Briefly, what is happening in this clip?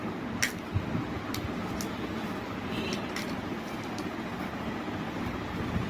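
A steady low rumble of background noise, with a few light knocks and taps from a toddler handling plastic toys.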